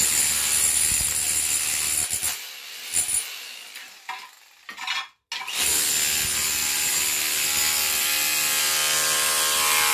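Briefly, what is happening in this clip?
DeWalt D25133K SDS hammer drill in chisel-only mode.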